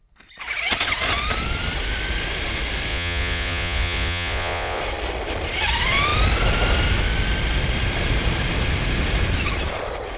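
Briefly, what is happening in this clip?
RC car's motor whining and climbing steeply in pitch each time it speeds up, several times over, with tyre rumble on the asphalt, picked up by a camera mounted on the car itself.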